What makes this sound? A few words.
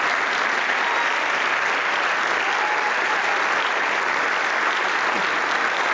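applause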